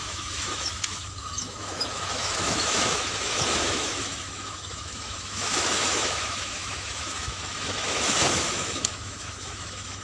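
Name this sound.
waves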